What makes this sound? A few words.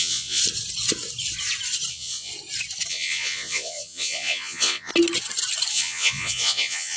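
dish scrubbing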